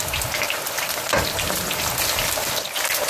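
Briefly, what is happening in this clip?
Eggplant slices frying in hot oil in a wok.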